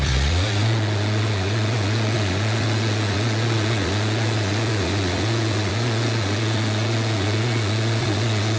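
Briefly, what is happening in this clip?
Hydraulic power unit of a Presse Bull Genius scrap baler running with a steady low hum.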